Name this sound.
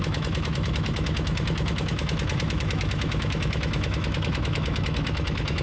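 boat engine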